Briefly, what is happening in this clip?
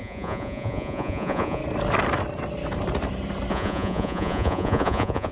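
Honda Africa Twin's parallel-twin engine running steadily under way, heard from the handlebars, with wind rushing over the microphone.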